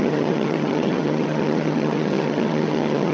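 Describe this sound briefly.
Steady rush of river water pouring over a low-head dam and churning in the current below it.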